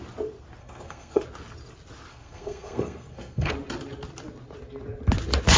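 Handling noise from a phone being carried: scattered knocks and rustles, then a loud rubbing rush near the end as the phone is covered.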